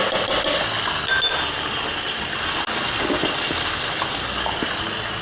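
A wooden spoon tapping several times against a cooking pot, then a ringing clink of a glass pot lid, and a soft knock about three seconds in as the lid is set down on the pot. A faint steady sizzle of frying runs underneath.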